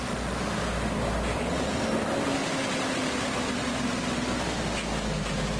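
Diesel semi truck pulling a tanker trailer drives past close by, its engine running steadily over a low rumble and tyre noise on the wet road.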